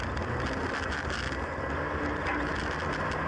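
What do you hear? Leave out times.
Classic Mini race car's engine running hard, heard from inside its stripped-out cabin, with the bodyshell and fittings rattling and clattering continuously.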